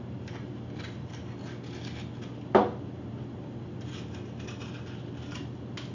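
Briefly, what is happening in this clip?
Hands pulling apart and seeding a bell pepper at a kitchen sink: small crackling handling noises and three sharp snaps or knocks.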